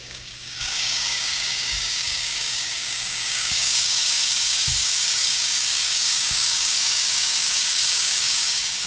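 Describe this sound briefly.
Seasoned redfish fillets frying in hot oil in a cast iron skillet.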